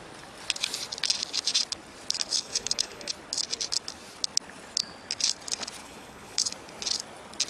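Footsteps on pavement: a gritty shoe scuff about twice a second over a faint steady background hiss.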